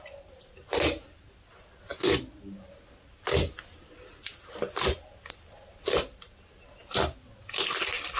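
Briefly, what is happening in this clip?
Bead-filled glitter slime being poked, squeezed and stretched by hand.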